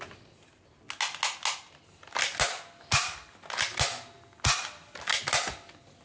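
Black plastic soft-bullet toy pistol snapping: about eleven sharp clicks, several in quick pairs, from about a second in until about five and a half seconds in.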